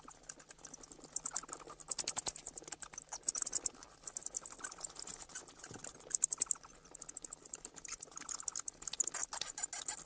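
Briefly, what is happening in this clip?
Bats chattering.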